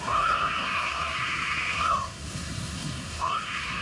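Frightened toddler screaming in two long, high-pitched screams, each rising in pitch at the start and falling away at the end, the second starting about three and a half seconds in.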